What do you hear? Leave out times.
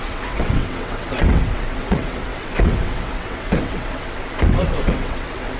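Hyundai i20 driver's door latch and outer handle being worked.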